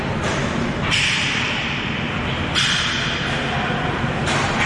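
Ball hockey game in play: a handful of sharp knocks, from sticks striking the ball or the ball hitting the boards, over a steady background din.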